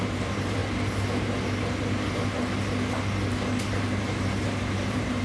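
Steady low mechanical hum of running kitchen equipment, even in level throughout.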